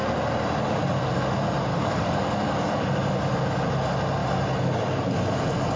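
Tatra 815 8x8 truck's diesel engine running loud and steady under load as the truck crawls through deep mud.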